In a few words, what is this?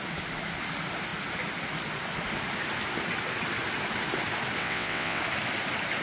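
waterfall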